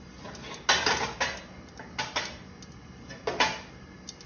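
A few separate light clinks and clatters from a wok holding rock sugar crystals in heating oil, the two loudest about one and three and a half seconds in.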